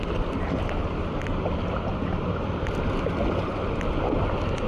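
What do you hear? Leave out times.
River water rushing and churning around a kayak running rough water, with kayak paddle strokes splashing.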